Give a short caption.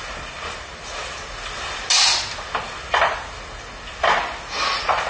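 A few separate knocks and clunks, like things being handled or moved about.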